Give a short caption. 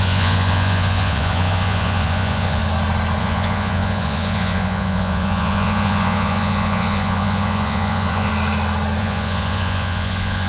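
Caterpillar 633 wheel tractor-scraper's diesel engine running under load, a loud, steady low drone whose pitch rises and dips slightly.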